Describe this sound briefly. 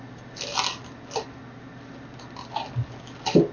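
Plastic cling film being handled and stretched over a glass bowl: irregular crinkling rustles and short tearing crackles.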